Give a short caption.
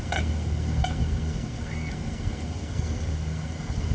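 Hen mallard preening close by.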